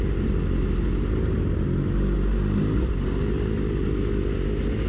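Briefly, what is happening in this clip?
BMW 1000 cc inline-four superbike with an Akrapovič exhaust running under way, the engine note rising and dipping with the throttle.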